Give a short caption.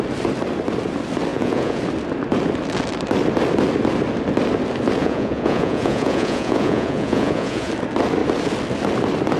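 Aerial fireworks display.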